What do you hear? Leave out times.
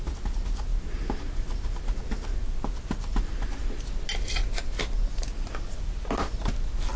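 Light clicks and taps of stamping tools being handled: an ink pad dabbed onto a clear acrylic stamp and set down on the table.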